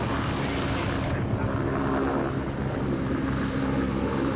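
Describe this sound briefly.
Race motorcycles passing one after another over a steady engine drone, with wind on the microphone.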